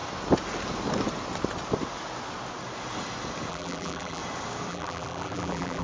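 Town street ambience: road traffic going by and wind on the microphone, with a few sharp knocks in the first two seconds, the loudest about half a second in. A low steady hum comes in near the end.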